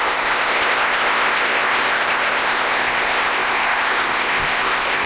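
Large crowd applauding, a dense, even clapping that holds steady throughout.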